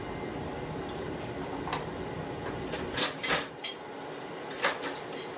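Kitchen clatter from handling a plastic water bottle and plastic mixing bowls on a countertop: a few short knocks and rustles about two seconds in, a cluster around three and a half seconds, and one more near five seconds, over a low steady background hum.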